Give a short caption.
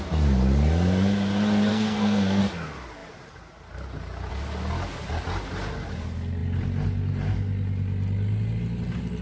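Off-road 4x4 engines in a Troller and a Toyota Bandeirante revving hard while driving through deep mud. The revs climb and fall in about five long surges, with short dips between them.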